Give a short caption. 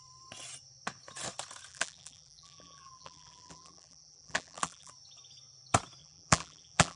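A steady high-pitched drone of insects, crickets or cicadas, with a few short bird whistles. Irregular sharp knocks and taps are the loudest sounds.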